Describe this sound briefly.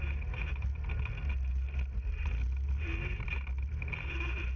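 ATV engine running under way on a rough dirt trail, a steady low rumble with a constant high whine, broken by frequent knocks and rattles from the bumps.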